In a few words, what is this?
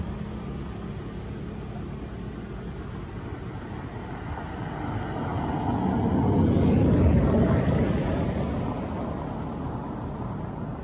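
vehicle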